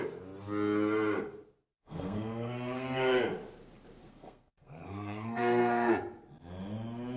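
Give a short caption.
Cows mooing: five long moos one after another.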